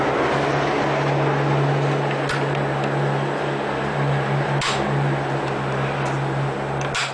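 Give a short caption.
1970s Sanyo desk fan running with a steady motor hum and a rush of air.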